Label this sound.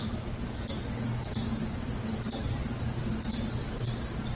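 computer clicks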